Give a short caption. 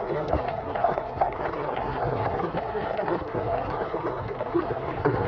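Steady rush of running water, a continuous trickling, splashing flow with no pauses.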